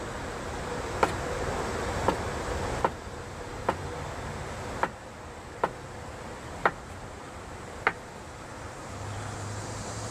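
Large kitchen knife slicing an avocado on a wooden cutting board: about eight sharp taps of the blade striking the board, roughly one a second, over a steady background hiss.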